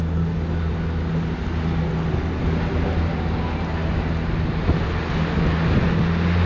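Outboard motor running steadily at cruising speed, pushing a boat along, with the rush of wind and water under a constant engine drone.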